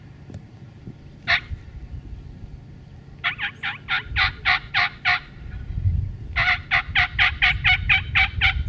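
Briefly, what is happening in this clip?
Turkey calling: two single clucks.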